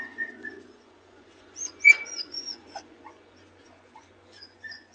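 A small dog whimpering in thin, high whines, the sharpest about two seconds in, with clothing rustling against the microphone in the first second.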